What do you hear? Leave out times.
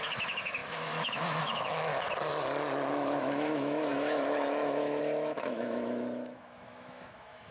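Rally cars at racing speed on a closed stage road, engines revving hard and rising and falling in pitch through gear changes and braking.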